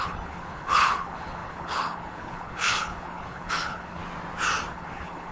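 A man's short, forceful exhalations, seven of them about a second apart, one with each rep of a fast crisscross leg crunch.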